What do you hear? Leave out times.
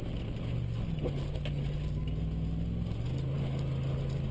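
Ford Raptor pickup's engine running as the truck drives a dirt track, heard from inside the cab, its pitch rising and falling several times with the throttle over a steady low rumble.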